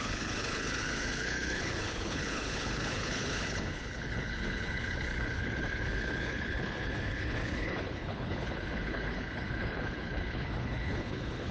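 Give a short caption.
Honda CRF motorcycle engine riding along.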